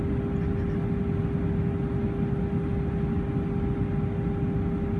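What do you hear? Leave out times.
Airbus A320 cabin noise on descent.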